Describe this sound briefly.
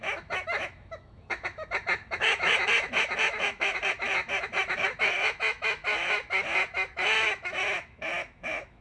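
Hand-blown duck call worked in fast runs of loud quacks and chatter.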